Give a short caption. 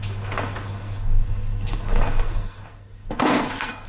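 A handful of light knocks and taps, as of small objects such as potted plants being handled and set down on a desk.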